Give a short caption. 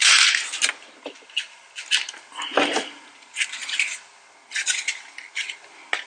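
Plastic clicks, snaps and scraping as a Toyota RAV4 door's window-switch panel is pried out of its clips with a plastic trim tool and the switch units are handled.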